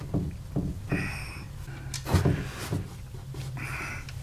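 Scattered metallic clicks and knocks from a hand unscrewing the oil drain plug on a Harley-Davidson Twin Cam oil pan, over a steady low hum.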